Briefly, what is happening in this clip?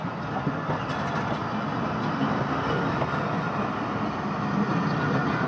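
Passenger train coaches rolling past on the adjacent track, a steady rumble of wheels on rail.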